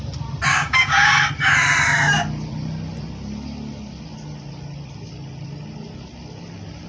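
A rooster crowing once, about half a second in, over a low steady hum.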